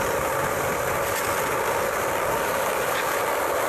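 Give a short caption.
Skateboard wheels rolling steadily over asphalt, with a few brief clicks from the board along the way.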